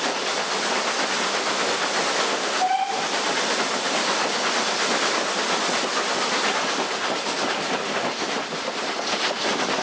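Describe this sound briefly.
Steam-hauled train running through a tunnel, heard from inside a carriage: a loud, steady rush of wheel, exhaust and smoke noise closed in by the tunnel walls.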